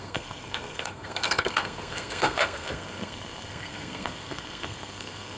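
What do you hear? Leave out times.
Hands handling a plastic dial spring scale and other small objects, making scattered light clicks and taps.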